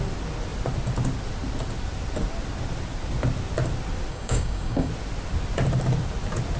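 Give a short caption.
Computer keyboard being typed on: a run of light, irregular keystrokes.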